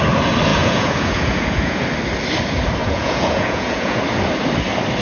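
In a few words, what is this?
ocean waves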